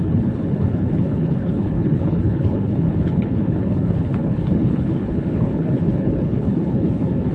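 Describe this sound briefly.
Cabin noise inside a jet airliner climbing after takeoff: a steady low rumble of the engines and rushing airflow, with a faint steady whine.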